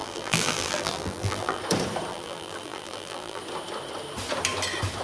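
Automatic bottle filling and sealing line running, a steady mechanical clatter with a faint high whine. Plastic bottles clack sharply against the conveyor and star wheel about half a second in, again at two seconds, and a few times near the end.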